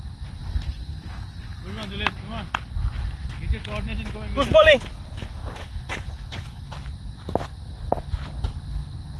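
Distant voices of cricket players calling across an open field, with one loud shout about halfway through. Near the end come two sharp knocks about half a second apart, over a low rumble of wind on the microphone.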